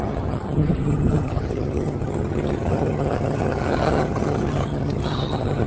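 Longboard wheels rolling fast down an asphalt hill: a steady rumble, with wind on the microphone and a louder low burst of wind about a second in.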